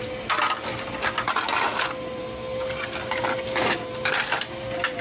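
A series of irregular sharp clicks and taps over a faint steady tone.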